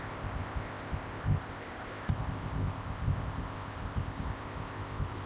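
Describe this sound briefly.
Wind buffeting the microphone in uneven low gusts over a steady hiss of distant road traffic.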